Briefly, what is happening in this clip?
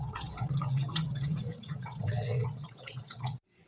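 Fish curry gravy simmering in a wok: many small irregular pops and ticks over a low steady hum.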